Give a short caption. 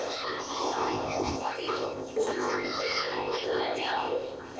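A roomful of children talking and calling out at once, many high voices overlapping.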